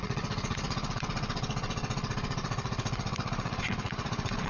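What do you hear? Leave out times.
Scattered sharp clicks and knocks.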